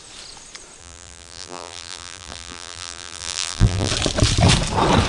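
Leaves and twigs rustling and crackling as leafy branches are grabbed and pulled at close range. It starts about three and a half seconds in and runs as a dense crackle with a few sharper snaps.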